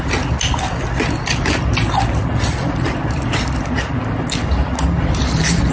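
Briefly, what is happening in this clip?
Close-up eating sounds of papaya salad with raw vegetables: chewing and crunching, with sharp wet clicks and crackles.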